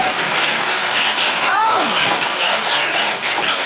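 Studio audience laughing and clapping, with one voice rising and falling sharply just before halfway through.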